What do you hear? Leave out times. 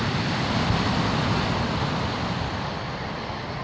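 Surf washing up on a sandy beach, swelling and ebbing in long waves. Several sharp bangs of distant fireworks bursting cut through it.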